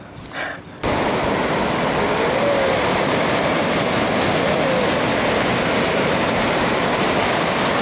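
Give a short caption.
Ocean surf washing up on a sandy beach.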